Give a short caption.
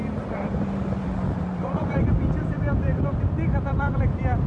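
Motorcycles riding at speed under heavy wind buffeting on the microphone.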